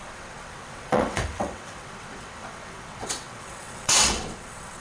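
Hollow knocks as a plastic water jug is set down and handled on a tabletop, then one sharp, louder click with a brief rush about four seconds in as a hand works the gas stove.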